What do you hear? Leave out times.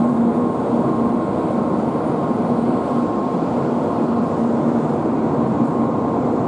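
Kyushu Shinkansen Sakura train standing at the platform, its on-board equipment humming steadily: a constant noise with a few fixed tones that keep the same pitch throughout.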